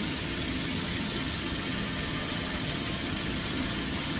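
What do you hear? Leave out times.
Thermwood CNC router spindle running with its bit carving a wooden leg on the rotary axis: a steady machine hum with hiss.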